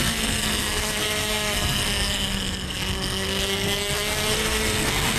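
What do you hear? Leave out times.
Yamaha sport motorcycle's engine running hard at track speed under heavy wind rush on the onboard microphone.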